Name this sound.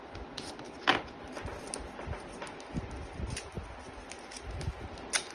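object handling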